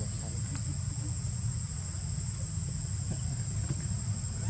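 Steady high-pitched insect chorus droning without a break, over a low rumble.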